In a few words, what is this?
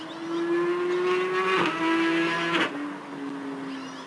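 engine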